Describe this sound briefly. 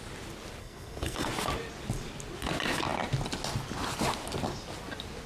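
Rustling fabric and nylon of a backpack being packed by hand.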